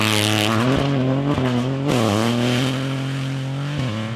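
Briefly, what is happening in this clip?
Rally cars driven flat out on a stage, one after another: engines revving hard and dropping back at gear changes and braking.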